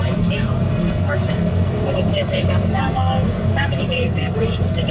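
Tractor engine running steadily under load, heard from inside the cab, with a voice over it.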